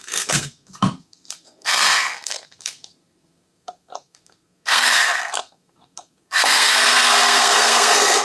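SKIL cordless electric screwdriver driving a mounting screw into an electrical box: two short runs of under a second each, then a longer run of nearly two seconds near the end. A few light handling clicks and taps come before the first run.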